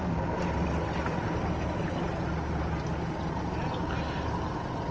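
Outboard boat motor idling with a steady low hum.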